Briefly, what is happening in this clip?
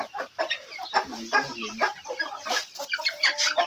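A flock of goliath chickens clucking, with many short calls throughout.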